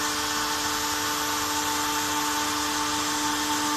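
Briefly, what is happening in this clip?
Router spindle of a homemade CNC running steadily as its V-bit engraves lettering into a wooden board, a steady whine over a wide hiss, with a vacuum hose drawing off the dust at the bit.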